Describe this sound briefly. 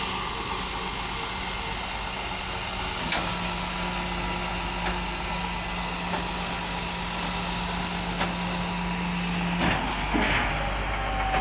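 Tow truck's engine idling steadily, with scattered clicks and clanks.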